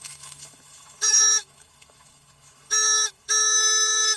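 Handheld metal-detecting pinpointer giving its steady buzzing alert tone in four bursts as it is worked through dug soil, signalling a metal target close to the probe tip.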